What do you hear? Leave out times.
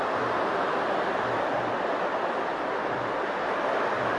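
Surf breaking and washing up a sandy beach.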